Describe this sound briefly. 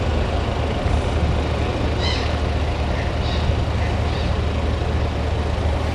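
Steady low engine hum of a moored lake cruise boat idling, with a few short high bird calls scattered through.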